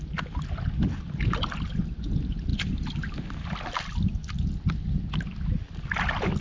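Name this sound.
kayak paddle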